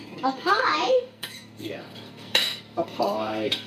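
Cutlery clinking and scraping against dinner plates during a meal, with several sharp clinks, and voices talking in between.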